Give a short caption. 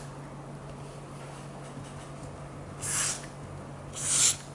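Aerosol can of Got2b hair spray giving four short hissing sprays onto a lace wig frontal.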